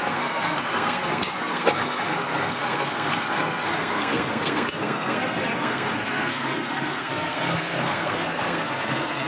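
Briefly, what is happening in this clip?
Steady clattering noise of metalworking machinery running in a workshop, with a few sharp metallic clicks as steel sprocket blanks are handled on a stack.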